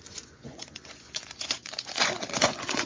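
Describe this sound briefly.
Foil wrapper of a trading-card pack crinkling while the cards are handled.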